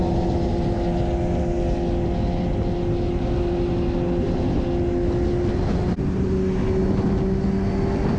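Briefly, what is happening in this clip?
Suzuki GSX-R1000 inline-four engine running steadily at highway cruising speed, heard from on the bike with a heavy rush of wind and road noise.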